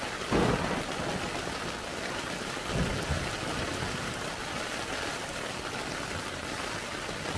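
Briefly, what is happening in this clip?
Heavy rain falling on a tent, a steady dense hiss, with several low rumbles rising through it.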